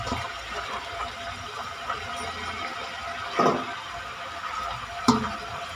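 Raw spinach leaves rustling as they are pressed down and moved by hand in a metal kadhai, over a faint steady hiss, with two short knocks about three and a half and five seconds in.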